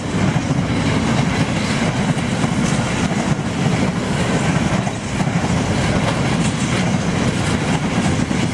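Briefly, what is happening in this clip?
Wagons of a long intermodal freight train rolling past close by: a steady, loud rumble of steel wheels on the rails, with a constant run of clicks from the wheels passing over the rail joints.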